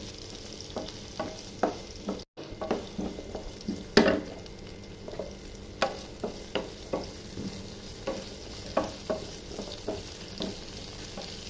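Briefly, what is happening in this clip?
Sliced onions sizzling in hot oil in a pan.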